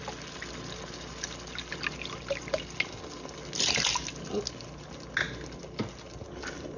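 Broth poured from a measuring cup into an enamelled Dutch oven of browned sausage and tomatoes: a short splashing pour about three and a half seconds in, with small drips and ticks around it.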